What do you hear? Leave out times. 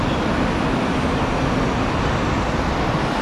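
Steady rushing noise inside a moving cable car cabin, mixed with road traffic from the highway below.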